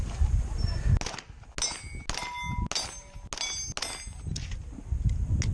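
About six pistol shots in quick succession, each followed by the ringing clang of a struck steel target plate, the last one about three and a half seconds in. Near the end come a few metallic clicks as the pistol's magazine is dropped to unload it.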